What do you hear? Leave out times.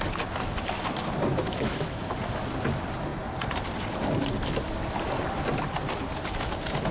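An eight-oared rowing shell under way: a steady low rush of water and wind, with scattered sharp clicks and clunks of oars turning in their oarlocks as the crew rows.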